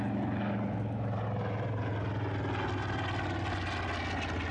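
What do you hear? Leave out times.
Large radial piston engine of a WWII US Navy bomber running loud and steady with a deep drone, its pitch shifting slightly as the plane moves.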